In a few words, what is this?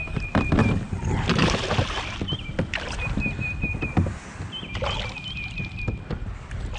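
fish splashing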